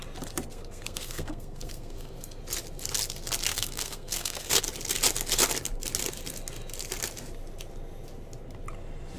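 Foil wrapper of a 2021 Panini Prizm football card pack being torn open and crinkled by hand. The crackling comes in irregular bursts, busiest in the middle, and thins out near the end.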